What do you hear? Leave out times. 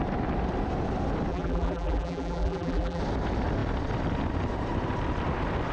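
Sodi SR5 rental go-kart engine running under load from the driver's seat, a steady, loud drone mixed with track and rumble noise. Its pitch rises and falls gently with speed through the corners.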